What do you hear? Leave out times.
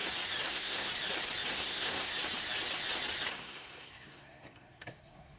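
A car engine cranked over on its starter with the radiator cap off, coolant blasting out of the radiator filler neck in a loud rushing spray that splashes over the hood.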